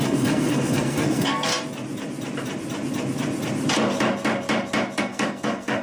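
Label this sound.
power hammer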